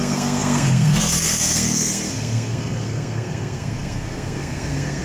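A motor vehicle engine running, rising in pitch and loudness about half a second in, then settling back to a steady drone.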